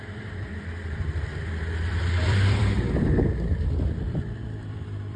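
Snowmobile driving past through deep snow, its engine growing louder to a peak about two and a half seconds in, then fading as it moves away.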